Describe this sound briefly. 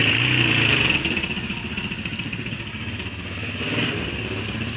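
140cc pit bike's single-cylinder four-stroke engine revving as it is ridden, rising in several sharp bursts of throttle and dropping back between them.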